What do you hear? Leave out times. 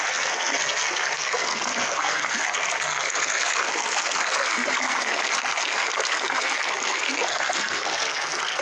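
Shallow stream flowing over stones, a loud, even rush of water.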